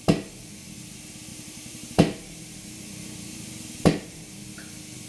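Three sharp metallic clicks, about two seconds apart, from a hand-pumped hydraulic cylinder rig forcing an aluminium part against the vise jaws, over a steady faint hum and hiss.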